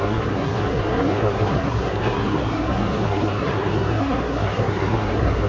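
Steady low hum of a room's ventilation or air-conditioning system, even throughout with no distinct events.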